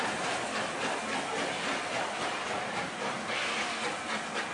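NSW C36 class steam locomotive 3642 pulling away under power: sharp exhaust chuffs about three a second over a steady hiss of steam, growing fainter as it draws off.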